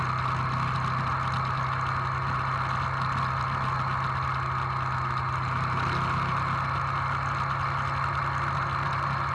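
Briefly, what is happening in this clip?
Hyosung GD250N's single-cylinder engine cruising steadily under a loud rush of wind.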